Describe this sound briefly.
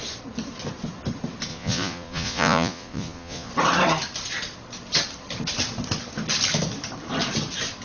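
Rat terrier puppy and adult rat terrier play-fighting, making short yips and whimpers in irregular bursts.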